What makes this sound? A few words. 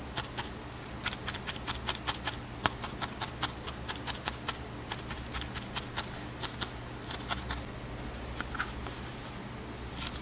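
felting needle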